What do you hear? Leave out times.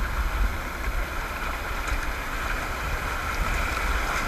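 Steady rush of water flowing down a narrow concrete chute around a sit-on-top kayak, over a low steady rumble, with a few faint ticks.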